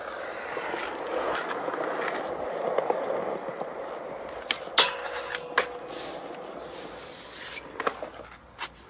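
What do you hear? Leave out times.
Skateboard wheels rolling on concrete, with sharp clacks of the board popping and landing several times.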